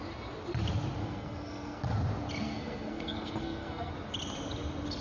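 A volleyball struck hard twice, about a second and a half apart, each smack ringing out in a large arena hall. Short, high squeaks of sneakers on the hardwood court follow.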